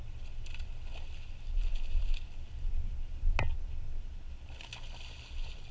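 A hooked bass splashing at the surface about four and a half seconds in, after a single sharp click near the middle, over a steady low rumble.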